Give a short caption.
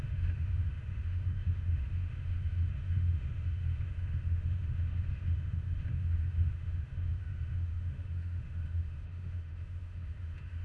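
Jeep driving on an off-road trail: a steady low rumble of engine and drivetrain, with no revving.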